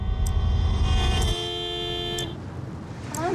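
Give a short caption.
A car horn sounds one long, steady blast in traffic.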